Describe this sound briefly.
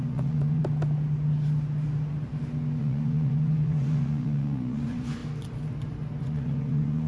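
Steady low mechanical hum of grocery-store machinery, dipping briefly a couple of times.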